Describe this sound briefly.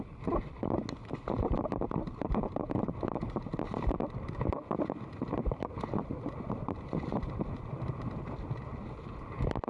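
Mountain bike clattering over a rough dirt and leaf-covered trail: tyre noise with constant knocks and rattles from the frame and chain, and wind on the microphone.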